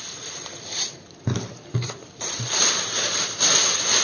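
Sand trickling from a glass jar into thin plastic bags, with a couple of soft knocks about halfway. Then the plastic bags rustle and crinkle loudly as they are lifted and gathered.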